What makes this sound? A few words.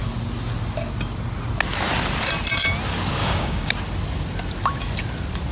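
pouring water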